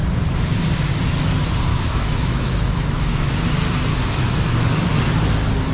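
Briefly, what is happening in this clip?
Steady city road traffic on wet asphalt: engines running low and tyres hissing over the wet road.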